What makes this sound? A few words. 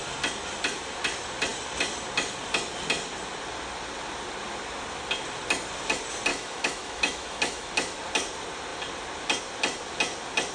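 hammer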